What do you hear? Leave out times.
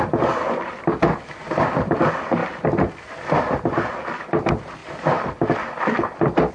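Hand-operated diaphragm bilge pump being worked, drawing bilge water up through its hose, with irregular knocks from the strokes over a rough watery wash.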